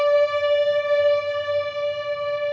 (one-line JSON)
{"title": "Last post at the Menin Gate in Ypres", "date": "2008-05-11 20:00:00", "description": "This daily tribute (performed by a team of local buglers) serves to honour the memory of the soldiers of the British Empire, who fought and died in the immortal Ypres Salient during the First World War.", "latitude": "50.85", "longitude": "2.89", "altitude": "22", "timezone": "Europe/Brussels"}